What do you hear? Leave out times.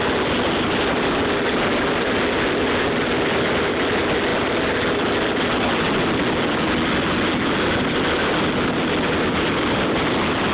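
Cockpit noise of a single-engine light aircraft in cruise flight: the propeller engine runs steadily and loud, with wind rush over the cabin.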